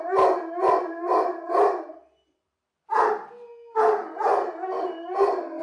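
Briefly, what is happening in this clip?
An Irish Wolfhound howling: four long howls with short breaks between them, the last two wavering in quick pulses.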